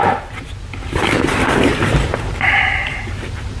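Handling noise as a cordless impact wrench is lifted out of a fabric tool bag: a sharp knock, then rustling of the bag's cloth, and a short buzz near the end.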